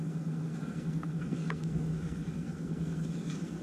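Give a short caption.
Steady low engine drone.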